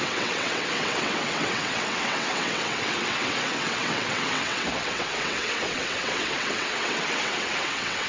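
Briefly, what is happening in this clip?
A large waterfall in heavy flow, a wide curtain of water crashing into its plunge pool: a loud, steady rush with no breaks.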